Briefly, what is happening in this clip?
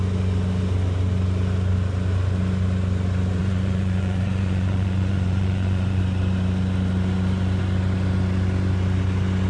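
Jabiru J170 light aircraft's four-cylinder engine and propeller droning steadily in cruise flight, heard from inside the cabin.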